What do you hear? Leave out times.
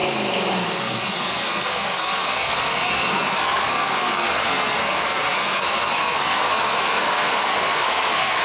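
A lifted pickup truck's engine revving hard under load as it drags a weight sled, its pitch held high and creeping upward.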